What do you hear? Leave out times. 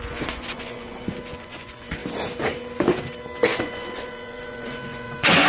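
A 1998 Volkswagen Jetta Mk3's VR6 engine idles steadily.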